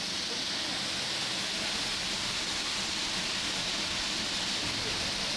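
Steady rushing hiss of a small waterfall pouring over rock into a pool.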